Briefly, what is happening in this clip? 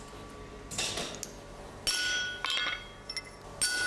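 Hammer striking a centre punch to mark a 16 mm square steel bar lying on an anvil: several sharp metallic taps with a ringing tone.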